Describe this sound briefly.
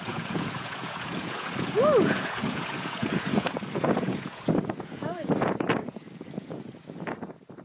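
Wind buffeting an iPhone's microphone, with irregular knocks and rubbing as the hand-held phone is jostled.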